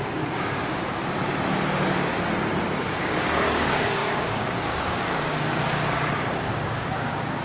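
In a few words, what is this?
traffic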